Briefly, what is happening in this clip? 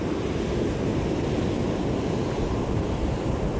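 Ocean surf breaking and washing up a sandy beach: a continuous rushing that swells and eases as the waves come in.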